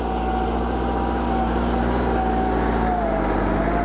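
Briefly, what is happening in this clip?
Massey Ferguson 375 tractor's four-cylinder diesel engine running under load as it pulls a spring-tine cultivator through dry soil.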